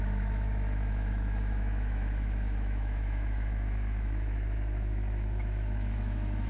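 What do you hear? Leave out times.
Hitachi EX60 mini excavator's diesel engine running steadily while its boom and bucket are worked.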